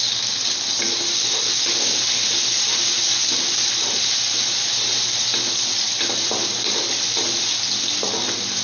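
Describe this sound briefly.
Chopped shallots, garlic and chilies sizzling in hot oil in a wok as they sauté, with a steady hiss, stirred now and then with a wooden spatula.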